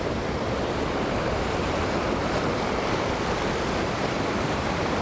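Rough ocean surf breaking and washing around rocks: a steady, loud rushing noise with no pauses.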